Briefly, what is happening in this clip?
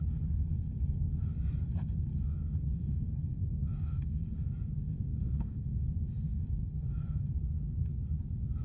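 Short gasping breaths, repeated a dozen or so times at uneven intervals, over a steady low rumble, in the stunned aftermath of a grenade blast.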